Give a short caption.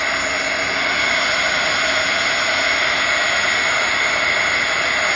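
Handheld craft heat tool blowing steadily: a constant hiss of hot air with a thin high whine, drying wet paint on a journal page.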